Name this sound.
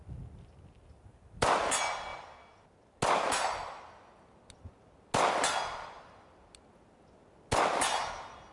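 pistol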